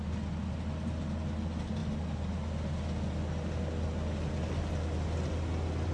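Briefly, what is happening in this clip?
Kubota SVL75 compact track loader's diesel engine running steadily under load while it drags a grading attachment over loose gravel.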